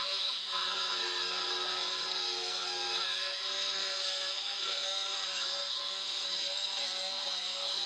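Handheld angle grinder cutting into a granite countertop along the sink cutout line: a steady motor whine over a high, hissing grinding noise.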